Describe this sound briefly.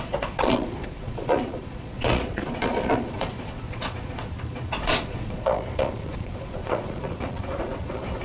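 Phillips screwdriver backing screws out of a gas range's sheet-metal rear panel: irregular light clicks and scrapes of metal on metal, with a few sharper ticks.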